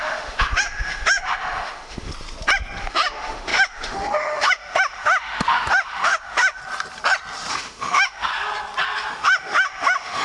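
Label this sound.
dog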